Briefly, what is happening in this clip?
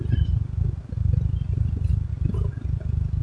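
A steady low rumble with a few faint, scattered clicks.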